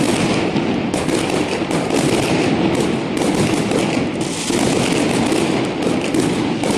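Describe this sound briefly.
Aerial fireworks and firecrackers going off in a continuous barrage: a dense, unbroken crackle of many rapid bangs overlapping one another, with no let-up.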